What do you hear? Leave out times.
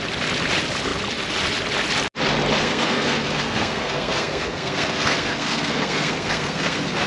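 Wind buffeting the microphone over the steady drone of a narrowboat's 30-horsepower engine pushing through the tide.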